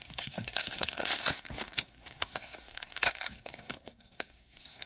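Sealed trading-card pack wrapper being torn open and crinkled by hand: a dense run of sharp crackles, loudest in the first three seconds or so, thinning out after about four seconds.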